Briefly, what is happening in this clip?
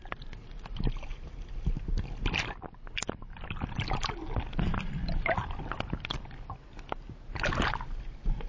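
Water sloshing and gurgling heard through a submerged GoPro housing on a snorkel mask, muffled, with irregular swishes and scattered clicks.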